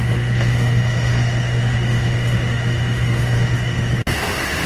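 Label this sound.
hum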